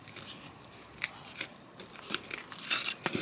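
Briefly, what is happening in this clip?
Scattered crackling and rustling with a few sharp light clicks, as hands work soil, fertilizer and dry leaves around a potted succulent.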